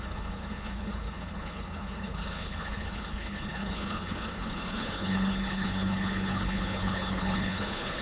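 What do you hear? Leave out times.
New Holland G210 tractor engine running steadily under load, pulling and driving a 6 m Maschio Gaspardo rotary harrow through tilled soil.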